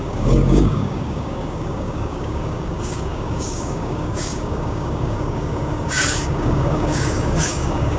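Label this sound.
truck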